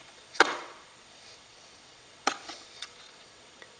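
A hand taps a plastic feeding tray: one sharp tap about half a second in and a second about two seconds later, then a couple of fainter clicks.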